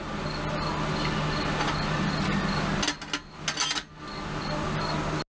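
Small sharp metallic clicks and taps from soldering work on a strobe light's metal case, a cluster of them about two and a half to three and a half seconds in, over a steady background hiss and hum. The sound cuts out briefly just before the end.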